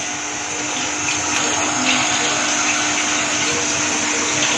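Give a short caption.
Onion-tomato masala sizzling and bubbling in an open aluminium pressure cooker as it cooks down with a little water.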